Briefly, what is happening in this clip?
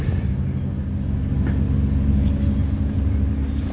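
Heuliez GX 327 city bus heard from inside the passenger cabin while under way: a steady low drone of the engine and running gear, with bursts of rattling and clatter from the body and fittings.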